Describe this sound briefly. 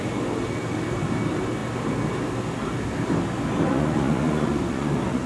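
Thunder rumbling low and long, slowly growing louder, with no sharp crack.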